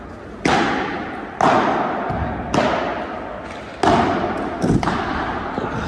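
Padel rally: the ball struck by rackets and bouncing on the court, a sharp pop about once a second with a quick double near the end, each one ringing out with the long echo of a large indoor hall.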